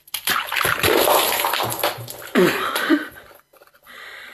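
A liquid-filled ice sculpture bursting as it is bitten, its liquid splashing out loudly for a second or so, followed by two short falling cries from a woman.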